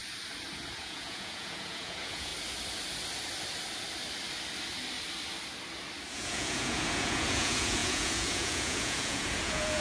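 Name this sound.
steam locomotive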